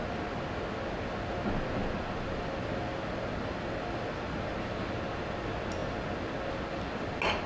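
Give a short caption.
Small metal parts clinking and tapping: screws, a metal bracket and the inverter's finned metal case being handled and fitted back together. The clicks come in scattered clusters, with quiet stretches between them.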